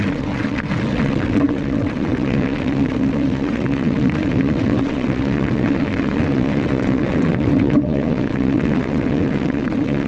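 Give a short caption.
Onboard sound of a Canyon Lux Trail mountain bike ridden at speed: steady tyre rumble and crackle over dirt and gravel, with wind noise on the microphone and frequent sharp rattles and knocks from the chain and frame over bumps.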